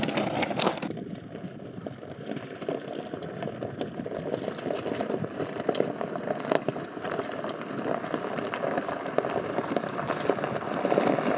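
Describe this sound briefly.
A 4x4's engine running at low revs.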